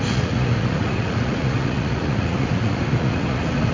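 Steady background hum and hiss with no speech, a low hum under an even hiss.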